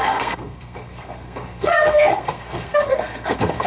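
A woman's distressed voice, crying out and sobbing in short, breathless cries with pauses between, loudest near the end.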